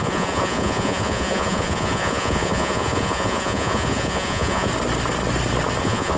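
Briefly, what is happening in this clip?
Soy-sauce braising liquid with pork shoulder and green onions boiling hard in an uncovered pot on high heat: a steady bubbling with many small pops.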